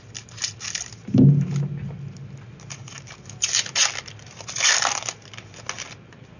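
A Masters 25 booster pack's foil wrapper being torn open and crinkled by hand, in several short ripping bursts, the longest about four and a half seconds in. A soft thump comes about a second in.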